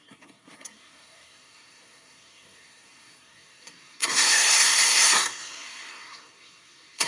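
Starter motor cranking a KIA Visto's engine in two bursts of a second or so each, the second starting about three seconds after the first. The engine spins over without firing and without compression because its timing belt has snapped.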